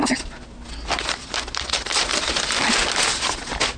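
Paper wrapping around a potted plant crinkling and rustling as it is handled and unwrapped, in quick irregular crackles.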